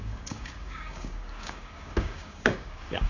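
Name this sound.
child voice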